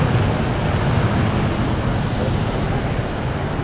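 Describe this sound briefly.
A huge flock of common starlings massing over their roost: a steady rushing hiss of wings and chatter.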